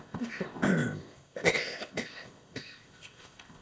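A person coughing and clearing their throat, with the two loudest coughs about a second in and just under two seconds in, and a few smaller sharp sounds between.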